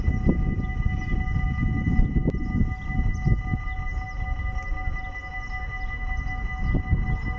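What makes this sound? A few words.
train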